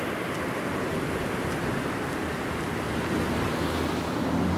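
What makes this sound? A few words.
traffic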